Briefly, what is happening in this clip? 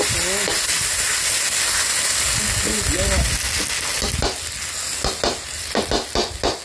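Rice noodles (mee Korat) stir-frying in a wok over a strong flame.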